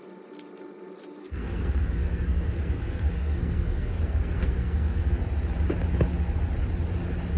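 A steady low rumble starts abruptly about a second in, with a few faint light clicks over it.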